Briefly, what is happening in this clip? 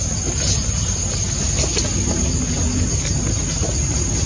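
Steady high-pitched insect drone, as from crickets or cicadas in the trees, over a constant low rumble.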